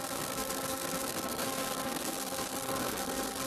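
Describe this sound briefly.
Electric motor and propeller of a small flying-wing model plane running at a steady cruise throttle, heard from the onboard camera as a steady whine over wind hiss.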